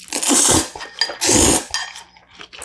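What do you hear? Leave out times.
Close-miked eating.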